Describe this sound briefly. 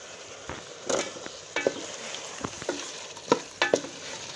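Potatoes and chicken frying in masala in a metal pot, a steady sizzle.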